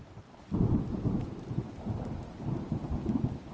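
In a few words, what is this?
thunderstorm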